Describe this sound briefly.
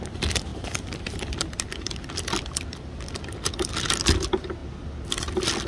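Hands working a small plastic clip off a new watering can's packaging: a run of irregular small plastic clicks and ticks with some crinkling of plastic wrapping.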